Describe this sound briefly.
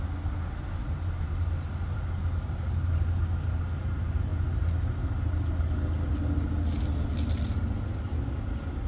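A vehicle engine idling: a steady low rumble.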